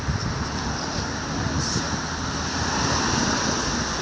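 Wind buffeting the microphone, a low uneven rumble over a steady high hiss of outdoor air.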